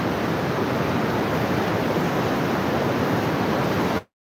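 Steady rush of sea surf breaking on the shore. About four seconds in, the sound cuts off abruptly to dead silence.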